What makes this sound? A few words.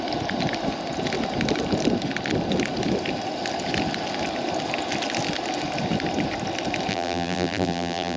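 frying pan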